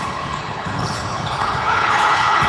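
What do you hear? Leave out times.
Volleyballs being struck and bouncing on hardwood gym floors across several courts, a scatter of short knocks echoing in a large hall.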